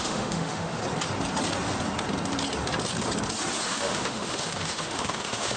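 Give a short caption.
Twin-shaft industrial shredder tearing apart a motorcycle: continuous loud grinding, cracking and crunching of metal and plastic.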